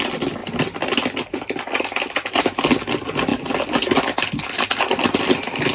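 A plastic crisp packet crinkling and crackling in rapid, irregular bursts as hands pull and twist at it, still trying to tear it open.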